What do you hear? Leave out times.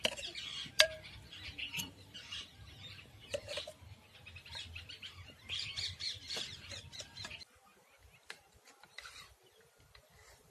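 Many birds chirping and calling over a steady low rumble.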